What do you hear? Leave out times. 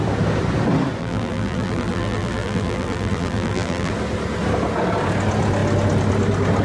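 Electric-motor-driven drum wood chipper running: a loud, steady mechanical din with a low hum.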